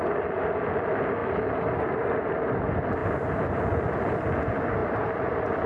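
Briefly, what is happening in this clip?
Kugoo G Booster dual-motor electric scooter at full throttle: a steady motor whine that rises slightly in pitch as the scooter gains speed, over tyre and wind noise.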